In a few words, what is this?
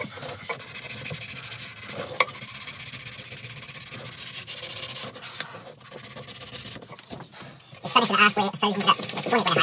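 hand sanding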